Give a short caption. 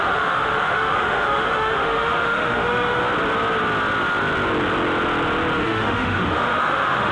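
Dirt late model sportsman race car's engine heard from the in-car camera, very loud.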